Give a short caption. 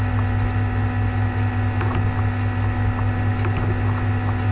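Steady electrical hum on the microphone.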